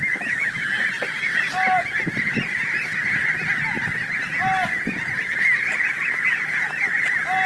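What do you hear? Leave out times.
A huge flock of domestic geese honking all at once: a steady, unbroken mass of overlapping calls with no pauses.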